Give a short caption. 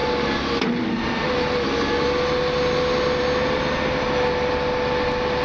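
Gradall XL4100 excavator's engine running steadily while its hydraulics work the telescoping boom, with a steady whine over the engine's rumble.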